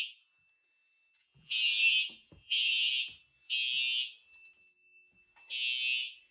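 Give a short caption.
Fire alarm horn sounding in the temporal-three evacuation pattern.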